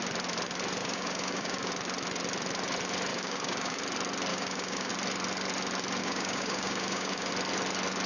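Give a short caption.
1991 Tecumseh 4 hp single-cylinder four-stroke engine on a Craftsman Eager-1 push mower, running steadily.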